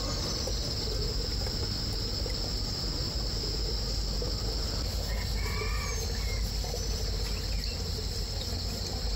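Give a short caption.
Roosters crowing faintly a few times, with shorter calls between, over a steady high-pitched drone of insects.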